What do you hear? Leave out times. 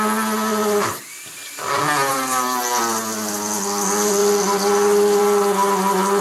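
Handheld rotary tool with a small drill bit whining steadily as it drills out the plug over a Mikuni carburetor's idle mixture screw. This is the first pass with the smaller bit, to open the hole.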